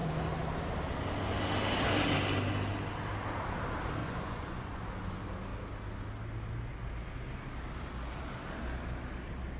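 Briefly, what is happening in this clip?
Scania fire engine's diesel engine running as the appliance drives slowly and reverses towards its bay, its sound swelling and easing several times.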